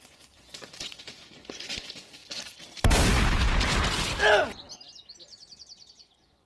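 A single loud revolver gunshot about two and a half seconds in, its blast trailing off in noise for about a second and a half. Birds chirp afterwards.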